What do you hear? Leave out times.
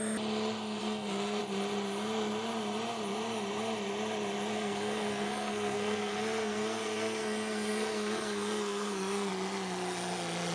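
Hot rod diesel four-wheel-drive pulling truck running flat out under load during a pull, its engine note wavering over a thin high turbo whine.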